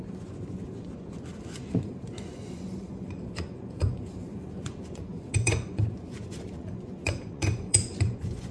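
Metal parts of a Robin carburetor clinking and knocking as the carburetor body is turned over and fittings are worked on a table. The taps are irregular, with a busier cluster in the middle, over a steady low hum.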